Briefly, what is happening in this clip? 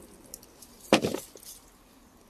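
Hands working through loose soil and pulling potato stems while digging potatoes out of a raised bed.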